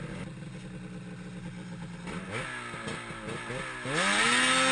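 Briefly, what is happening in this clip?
Ski-Doo XP 500SS snowmobile's two-stroke twin engine running at low revs.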